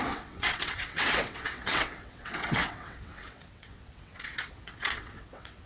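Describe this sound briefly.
Fabric rustling with light taps and knocks as patchwork pieces are handled and pressed flat against a quilt hanging on the wall.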